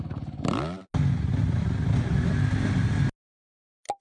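Dirt bike engine running, its note falling away as the bike goes down in a sliding crash. After a brief cut, another stretch of motorcycle engine noise stops abruptly, followed by two quick clicks near the end.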